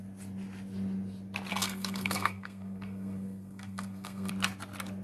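Hard plastic toy trucks clacking and knocking against each other and against a wicker basket as they are packed in, in a few clusters of clicks, over a steady low hum.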